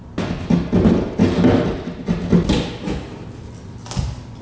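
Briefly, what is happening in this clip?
Clicks and knocks from wires and a wall switch being handled in an electrical box.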